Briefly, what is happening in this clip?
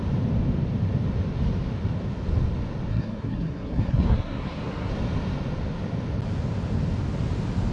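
Wind buffeting the microphone over the steady wash of sea surf breaking on rocks.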